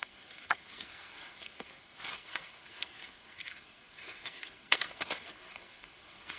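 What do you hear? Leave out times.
Wooden sticks knocking and scraping against each other as a tripod of three cord-lashed sticks is twisted and spread open, with scattered sharp clicks and short bursts of rustling from handling.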